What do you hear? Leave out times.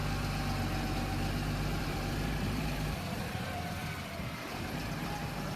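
Fendt 930 Vario tractor's diesel engine running steadily, with a wavering whine above the engine note.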